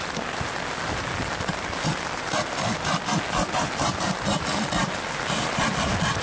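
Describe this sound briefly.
Steady rain falling on wet ground and boards.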